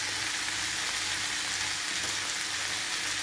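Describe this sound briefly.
Chopped zucchini, onion and red pepper sizzling steadily in olive oil in a nonstick frying pan, as the zucchini gives off its own juice. A spatula stirs through the vegetables.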